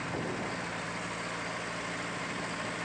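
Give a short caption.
Kubota 21 hp compact tractor's diesel engine running steadily under load, pulling a rotary tiller through soil. The engine pitch dips and rises slightly a couple of times.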